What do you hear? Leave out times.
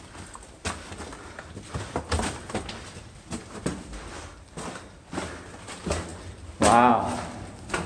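Footsteps on the rock and rubble floor of a mine tunnel.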